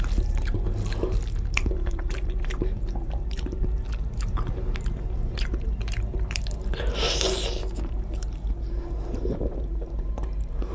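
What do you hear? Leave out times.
Close-miked eating sounds of rice and tilapia curry eaten by hand: wet chewing and lip smacks in a dense run of small clicks.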